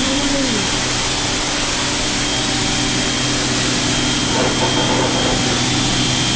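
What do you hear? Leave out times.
Pressure washer running steadily during the rinse after an iron-remover treatment: a steady motor hum with a faint high whine under the loud hiss of the water spray.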